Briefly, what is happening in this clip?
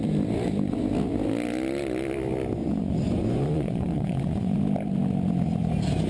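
Motocross dirt bike engine racing at full effort, its pitch sweeping up and down over and over as the rider works the throttle and shifts gears around the track.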